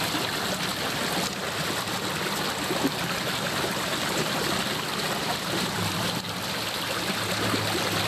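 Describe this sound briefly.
Steady rushing of water flowing in a small irrigation ditch.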